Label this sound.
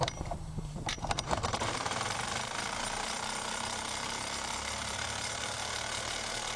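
model steam engine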